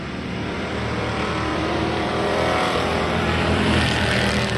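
Engines of several racing pickup trucks running at speed as the pack comes around the turn and passes close by, growing louder and loudest about four seconds in.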